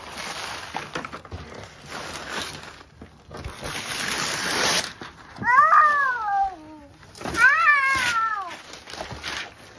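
Wrapping paper being torn and rustled off a large gift box for the first half, then two long high cries about two seconds apart, each sliding down in pitch.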